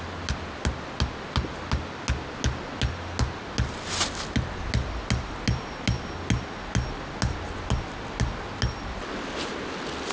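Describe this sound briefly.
A tent stake being hammered into the ground to anchor a tarp guyline.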